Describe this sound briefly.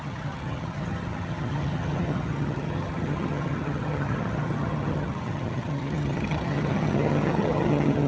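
Visp–Zermatt HG 2/3 No. 6 steam locomotive running with its train: rail clatter and steam.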